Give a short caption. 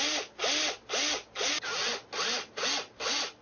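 Cordless drill boring screw holes into a rocket's airframe.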